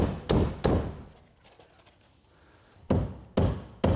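Hammer driving cap nails through house wrap and foam insulation into wood studs: three quick blows, a gap of about two seconds, then two more near the end.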